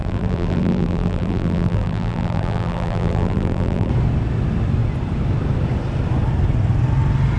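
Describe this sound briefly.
Car driving through city traffic: a steady rumble of engine and road noise, with other vehicles passing.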